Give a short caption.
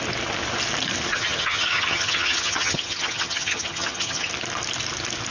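Ramen-crumb-coated chicken thighs shallow-frying in hot oil in a cast-iron skillet.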